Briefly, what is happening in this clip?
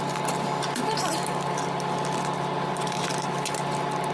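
Plastic package of smoked pulled pork being opened by hand: light scattered clicks and rustling.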